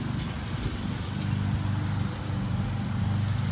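A steady low hum from some distant motor or machine, with a few faint taps over it.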